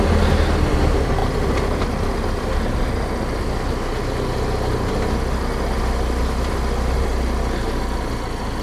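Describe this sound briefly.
Adventure motorcycle engine running at low speed on a dirt track.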